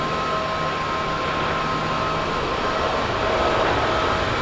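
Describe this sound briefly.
Japan Airlines Boeing 777-300ER's twin GE90 turbofan engines on landing: a steady jet whine with a few held high tones over a low rumble.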